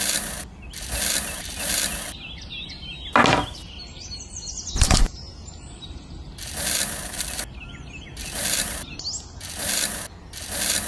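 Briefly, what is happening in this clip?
Seeds being sown by hand onto a tray of sand.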